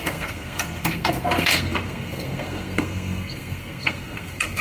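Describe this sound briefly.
Scattered clicks and light metal clatter as a screwdriver and small sheet-metal parts of a gas water heater are handled during disassembly, in a few short clusters, over a low steady hum.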